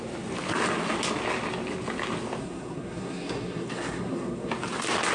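Plastic bag of shredded cheese crinkling and rustling as handfuls of cheese are pulled out and sprinkled, with a few sharp clicks. It starts about half a second in and is loudest near the end.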